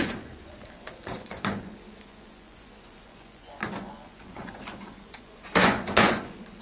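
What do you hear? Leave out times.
Wire racks and plastic cutlery basket of a Gorenje dishwasher being pulled out and handled: clattering knocks and rattles in several short clusters, with quiet gaps between.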